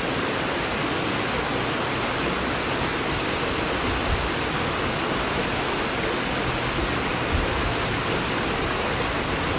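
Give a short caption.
Small rocky mountain stream flowing over stones and little cascades, a steady rush of water that barely changes.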